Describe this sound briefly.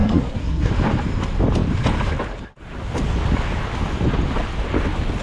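Wind buffeting an action camera's microphone on a mountain bike riding singletrack, over rough tyre and frame rattle noise.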